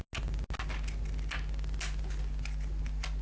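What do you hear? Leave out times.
Playing cards sprung one at a time off the top of a held deck by a bent finger, each leaving with a sharp snap: about six snaps at irregular intervals, over a steady electrical hum.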